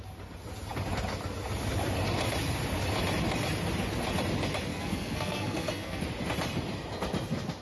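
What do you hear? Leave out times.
JR Shikoku 2700 series diesel express train passing close by at speed.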